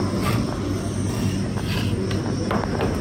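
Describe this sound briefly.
Kitchen knife chopping cobia into chunks on a plastic cutting board.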